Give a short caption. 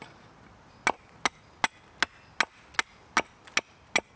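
Small axe chopping a stick on a wooden chopping stump.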